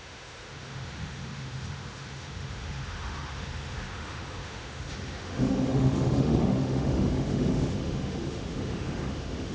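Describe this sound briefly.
Thunderstorm: steady rain falling with rolling thunder.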